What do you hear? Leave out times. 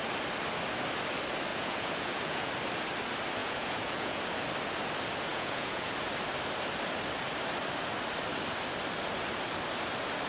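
Steady rushing of a waterfall, white water pouring down over rocks.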